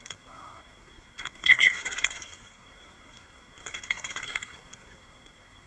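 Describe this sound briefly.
A white-naped jay bathing in a shallow pool, beating its wings in the water.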